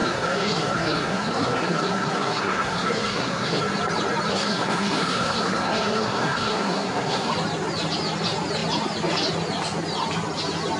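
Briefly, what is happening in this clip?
Domestic chicken chicks peeping over and over.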